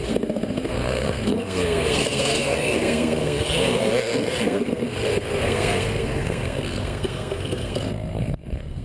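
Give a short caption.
Motocross bike engine heard close up from a helmet camera, revving hard and easing off over and over as the rider accelerates and shifts along the dirt track, the pitch rising and falling repeatedly.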